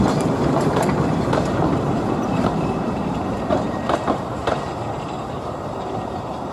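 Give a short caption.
A small narrow-gauge 0-4-0 steam tank locomotive passes close by with its train.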